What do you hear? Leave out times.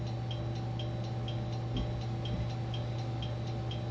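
KiHa 120 diesel railcar running along the line, heard from the cab: a steady low engine drone with a few constant tones over it and a fast, even ticking.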